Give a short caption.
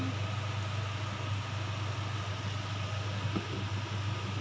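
A steady low hum under an even hiss.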